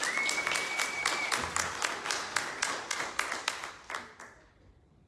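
Applause from a small group, the individual hand claps distinct, dying away about four seconds in. A high steady tone is held for about a second near the start.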